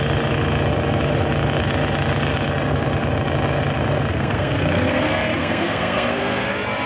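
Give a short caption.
Two drag cars' engines held at steady revs on the starting line.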